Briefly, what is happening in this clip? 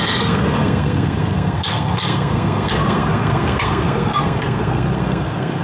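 Rice vermicelli stir-frying in a steel wok: a steady sizzle.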